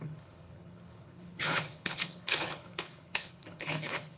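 A quick run of clicks and short scrapes, starting about one and a half seconds in and lasting about three seconds: a metal T-handle threaded rod and its nut being handled and fitted against the wooden block of a small sled jig. A steady low hum runs underneath.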